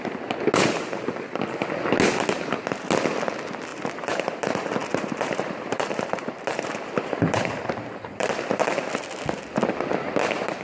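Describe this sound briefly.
Fireworks going off one after another, a steady run of bangs and crackles.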